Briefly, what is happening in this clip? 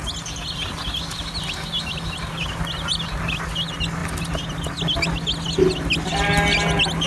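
Young chicks peeping over and over, a stream of short high peeps.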